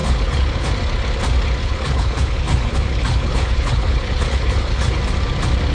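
Car engine idling, a steady low rumble, with faint light ticks over it.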